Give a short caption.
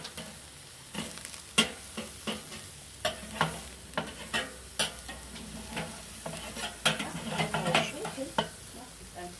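Beef burger patties sizzling on the grate of a Weber charcoal kettle grill as they are turned with a metal spatula.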